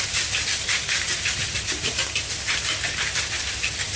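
Rice coated in egg yolk frying in oil in a wok, a light steady sizzle with irregular clicks and scrapes of a metal spatula against the wok as the rice is spread and turned.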